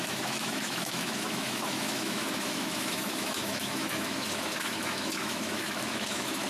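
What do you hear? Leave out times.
Battered loach deep-frying in a tray of hot oil, sizzling steadily with a dense crackle of small pops throughout.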